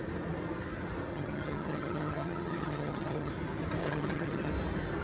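Steady casino-floor din: an even background of indistinct voices and machine noise, with no clear tune or chimes from the slot machine.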